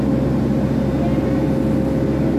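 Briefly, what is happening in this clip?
Steady machinery hum that does not change, with a few constant low tones over a background rush.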